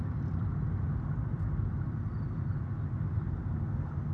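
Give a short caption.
Steady rumble of a moving car's engine and tyres on the road, heard from inside the car.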